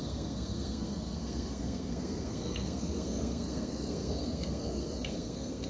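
Crickets trilling over a steady low rush of outdoor background noise, with a few light clicks of chopsticks against bowls as fish is dipped in egg and panko.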